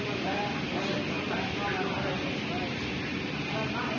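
Steady machinery drone of a steam-operated mawa (khoa) kettle at work, its motor-driven scraper arms stirring and scraping the reducing milk around the steam-heated pan.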